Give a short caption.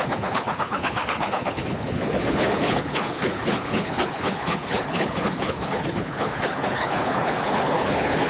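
Train running noise heard from a coach window, with the coach wheels clattering rapidly and steadily over the rails behind two steam locomotives double-heading ahead.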